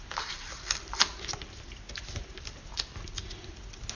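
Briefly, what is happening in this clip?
Scattered light clicks and faint crinkling of hands handling a sheet of foam adhesive dimensionals and small paper pieces, picking and peeling the dots off their backing. The clicks come several at a time early on and thin out later.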